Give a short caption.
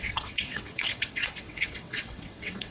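A cat eating from a plate: faint, quick, irregular wet clicks and smacks of chewing and licking.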